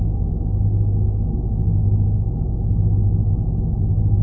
Nørgårdvej, Struer, Danmark - Drone sound
Drone sound recorded with Lome Geofone, placed outside on a large contanier (placed on the beach) with an activ pump inside. Øivind Weingaarde.